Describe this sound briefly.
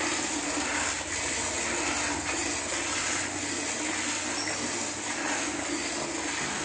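Hand-milking a Murrah buffalo: milk squirting from the teats into a metal pail that already holds milk, over a steady low hum.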